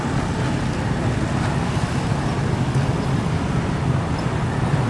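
Steady road traffic noise: motor vehicle engines running and passing by a level crossing.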